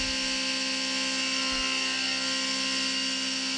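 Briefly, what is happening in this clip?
CNC milling machine's spindle running with an end mill cutting a steel gasblock under flood coolant: a steady hum of several held tones over an even hiss of coolant spray.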